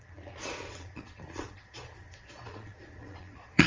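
Close-up eating sounds as a mouthful of rice is eaten by hand: soft chewing and mouth noises. Near the end comes one sudden, much louder burst from the eater's mouth and throat.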